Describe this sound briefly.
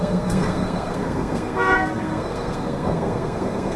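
Trolleybus under way, heard from inside: steady running and road noise with the electric drive's whine shifting slowly in pitch.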